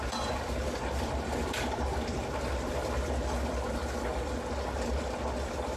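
Tomato and wine sauce with cuttlefish pieces simmering in a pan, a steady bubbling crackle, under a low steady hum. Two sharp clicks come about half a second in and about one and a half seconds in as tongs handle the cuttlefish.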